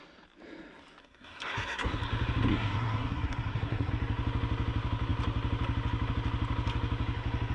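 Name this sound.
motorcycle engine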